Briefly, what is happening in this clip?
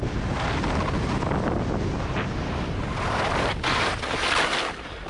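Wind buffeting a GoPro's microphone during a fast ski descent, mixed with the hiss and scrape of skis on hard, wind-packed snow.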